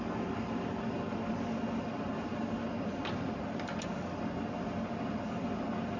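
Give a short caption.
19 x 72 LeBlond engine lathe running under power, a steady hum from its geared headstock and leadscrew drive with the carriage feeding on the half nut. Sharp clicks and clunks come now and then as the apron levers are worked.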